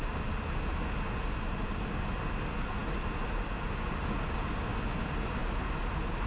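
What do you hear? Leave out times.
Steady low rumble of tyre and wind noise from a car driving at highway speed on the interstate.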